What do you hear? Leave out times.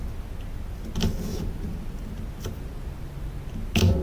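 Scattered small plastic clicks and ticks of diamond-painting work: a drill pen picking resin drills from a plastic tray and pressing them onto the canvas.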